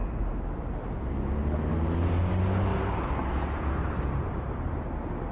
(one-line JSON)
{"title": "Berlin: Vermessungspunkt Maybachufer / Bürknerstraße - Klangvermessung Kreuzkölln ::: 08.10.2010 ::: 10:35", "date": "2010-10-08 10:35:00", "latitude": "52.49", "longitude": "13.43", "altitude": "39", "timezone": "Europe/Berlin"}